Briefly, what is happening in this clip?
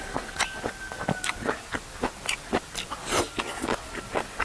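A person chewing a mouthful of food close to a lapel microphone.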